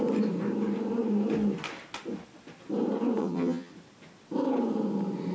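Dog play-growling in three long bouts while tugging on a sock in a game of tug-of-war.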